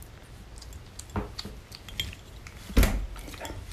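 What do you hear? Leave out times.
A kitten eating soft weaning food from a small ceramic bowl, with a spoon and the bowl clinking and knocking now and then.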